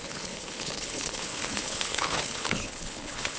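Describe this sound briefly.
Steady sizzle of sourdough bread frying in olive oil in a cast-iron skillet on a propane camp stove, with a plastic shredded-cheese bag crinkling several times as cheese is sprinkled on.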